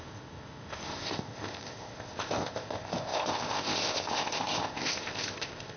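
A clear plastic bag crinkling and rustling in irregular bursts as a metal part wrapped in it is handled. The rustling starts about half a second in, over a faint steady low hum.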